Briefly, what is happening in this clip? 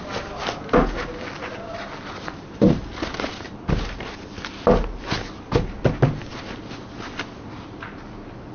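Folded paper signatures for a journal being handled and fanned: dry paper rustling and crisp flicks, with a few dull knocks of the stack against the wooden table.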